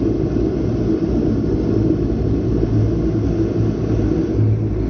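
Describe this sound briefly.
Twin-turboprop cabin noise inside a de Havilland Canada Dash 8-100 after landing.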